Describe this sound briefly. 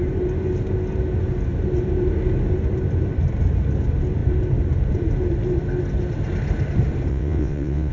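Car engine and road rumble heard from inside the cabin of a car driving slowly: a steady low rumble with a hum that fades in and out.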